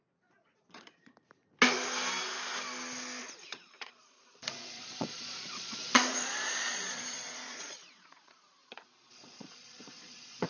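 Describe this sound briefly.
Woodworking tools on wood.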